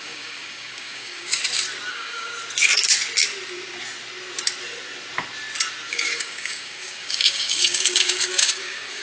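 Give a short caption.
Stainless steel hand-held garlic press being worked: a series of metallic clicks and clinks as the handles open and close, with crackly squeezing bursts as garlic cloves are forced through.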